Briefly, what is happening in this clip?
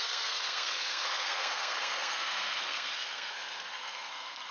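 Steady hiss of rain.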